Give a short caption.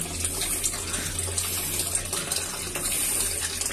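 Water running steadily into an aquaponics fish tank and splashing on its surface, with a low steady hum underneath.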